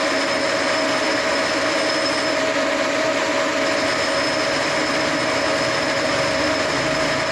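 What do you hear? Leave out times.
Engine lathe running under cut as its tool turns a metal hose barb for 1½-inch hose: a steady metallic whine with a squealing edge from the cutting tool.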